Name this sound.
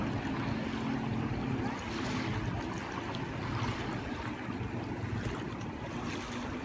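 jet ski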